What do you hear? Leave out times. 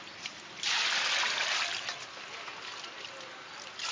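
Stir-frying in a wok over a high gas flame.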